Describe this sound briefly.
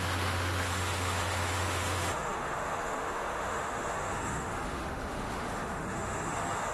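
Paramotor engine and propeller running loud and steady close to the microphone.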